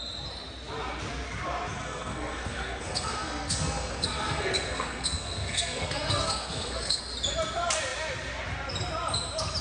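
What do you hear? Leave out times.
Basketball game on a hardwood gym court: a ball bouncing and dribbling, sneakers squeaking and players calling out, all echoing in the large hall.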